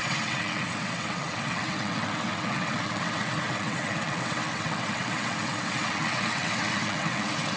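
Eurocopter AS332 Super Puma helicopter running on the ground with its rotor turning: the steady whine and rush of its twin turboshaft engines over a fast, even rotor beat.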